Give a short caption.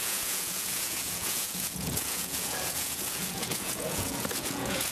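Plastic film rustling and crinkling as hands peel it back from a box of cooked rice and dig into the rice, against a steady noisy background.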